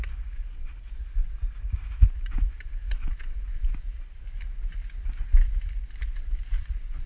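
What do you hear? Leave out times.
Cross-country skis and poles on packed snow: skis sliding with scattered short clicks and crunches, over a steady low wind rumble on the action-camera microphone.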